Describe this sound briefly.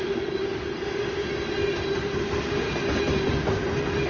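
Diesel-hauled freight train passing close by.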